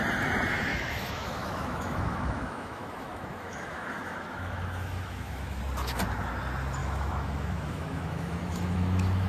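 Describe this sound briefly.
Road traffic noise with wind on the microphone.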